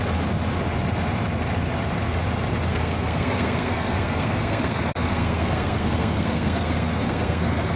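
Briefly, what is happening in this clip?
Preet combine harvester running steadily at close range: an even, loud engine hum under the noise of its harvesting machinery.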